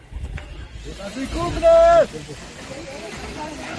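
A person's voice calling out once, about two seconds in, over faint voices in the background.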